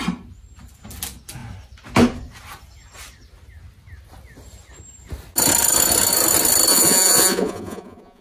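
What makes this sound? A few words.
sawmill crank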